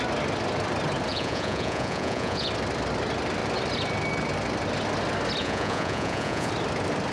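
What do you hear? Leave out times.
Steady outdoor street ambience, a low even hum like distant traffic.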